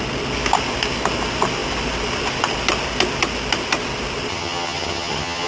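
A car's screw-on gas cap being twisted onto the fuel filler neck: a string of about ten sharp, irregular clicks, most of them packed together in the middle, as the cap ratchets tight.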